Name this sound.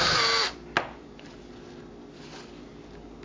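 drill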